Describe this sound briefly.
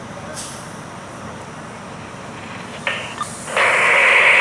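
Fire department radio transmission.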